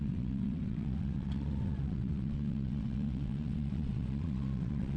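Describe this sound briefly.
Kawasaki Z300's parallel-twin engine running at low speed among a group of other motorcycles' engines, a steady low rumble.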